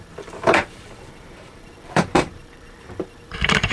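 A few sharp knocks and clunks of hands working at the boat's wiring panel: one about a second in and two close together past the two-second mark. Near the end comes a cluster of clicks and rustling as the camera is handled and moved.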